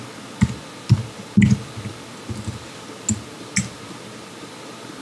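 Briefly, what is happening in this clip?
About half a dozen faint, isolated keystrokes on a computer keyboard, spaced irregularly with near silence between them, as a short expression is typed.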